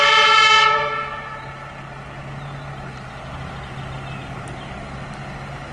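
Fire engine's two-tone siren alternating between its two pitches, cutting off about a second in. After that the truck's engine runs on with a low steady hum.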